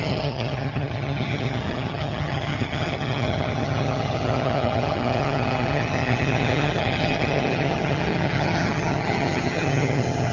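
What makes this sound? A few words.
police convoy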